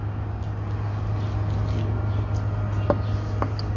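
A steady low background hum under faint outdoor ambience, with two soft clicks about three seconds in.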